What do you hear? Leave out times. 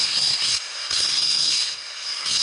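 Angle grinder with a 60-grit flap disc grinding a steel sledgehammer head.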